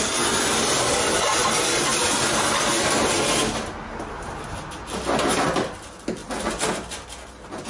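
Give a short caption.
The metal hook of a tape measure scoring a line into a foil-faced Kingspan rigid foam insulation board.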